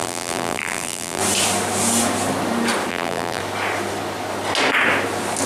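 Carom billiard balls clicking: two sharp clicks near the start as rolling balls strike each other. Near the end a new shot brings a quick pair of clicks, the cue tip on the cue ball, then ball on ball.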